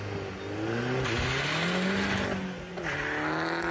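Tuned Opel Corsa OPC Nürburgring edition's turbocharged 1.6-litre four-cylinder accelerating hard. The engine revs up, drops in pitch at a gear change about two and a half seconds in, then revs up again.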